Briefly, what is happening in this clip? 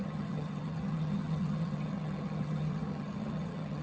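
A steady low machine hum, slowly swelling and fading in level.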